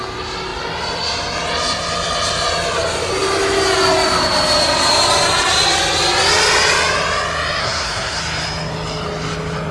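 Electric ducted fan of a radio-controlled Avios MiG-17 jet whining as it flies past. It grows louder to a peak around the middle, then eases off a little as it moves away.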